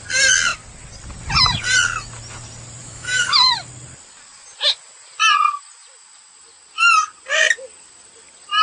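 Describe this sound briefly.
Purple gallinule (kalim) calling.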